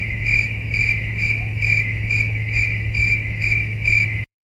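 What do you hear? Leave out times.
Cricket chirping.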